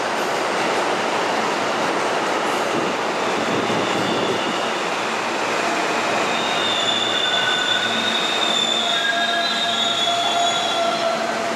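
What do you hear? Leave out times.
New York City subway trains running through an underground station.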